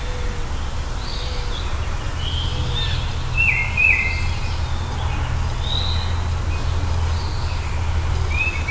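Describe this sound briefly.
Birds calling outdoors.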